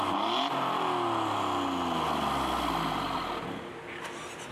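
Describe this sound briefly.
Alfa Romeo Giulia Quadrifoglio's twin-turbo V6 revved repeatedly while standing, heard at the exhaust: quick throttle blips and longer revs rising and falling, with stretches of idle between them.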